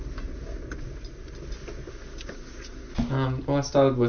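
Car cabin sound as the car pulls slowly into a carport: a low rumble from the car with light metallic jingling of keys. A man's voice starts about three seconds in.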